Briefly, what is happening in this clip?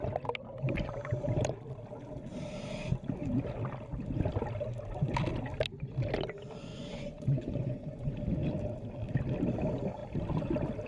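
Underwater sound heard through a camera's waterproof housing: scuba regulator exhaust bubbles gurgling and rushing, with frequent knocks and a steady low hum underneath.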